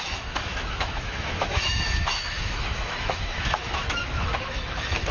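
Freight train boxcars rolling past close by: a steady rumble of steel wheels on rail, broken by irregular clicks as the wheels cross rail joints, with a faint thin squeal from the wheels.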